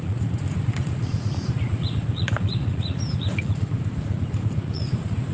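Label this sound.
bird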